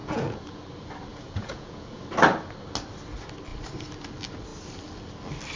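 Trading-card foil packs being handled by gloved hands: faint rustling and clicking, with one louder short crinkle about two and a half seconds in.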